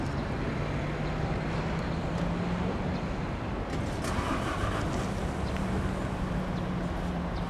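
A motor vehicle's engine running with a steady low hum that shifts slightly up and down in pitch.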